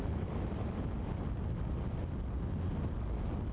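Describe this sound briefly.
Steady wind rush buffeting the camera's microphone, mixed with road and tyre noise from a car driving along.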